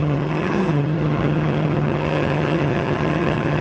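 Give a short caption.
DJI Phantom quadcopter's electric motors and propellers whining in flight, heard close up from the camera mounted on the drone.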